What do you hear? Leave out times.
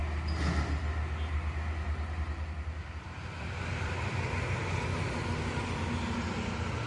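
Highway traffic noise from trucks and cars passing on a toll road: a steady low rumble of engines and tyres.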